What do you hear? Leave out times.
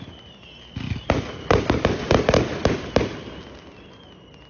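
Aerial fireworks bursting overhead in a run of volleys, each a cluster of sharp bangs and crackles, with quieter stretches between them.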